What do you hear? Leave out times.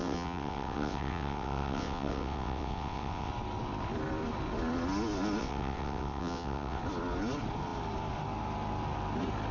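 Motorcycle engine running under way.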